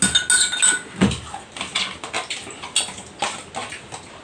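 A fork clinking and scraping against a bowl of noodles, a string of short light knocks and clicks, the loudest right at the start.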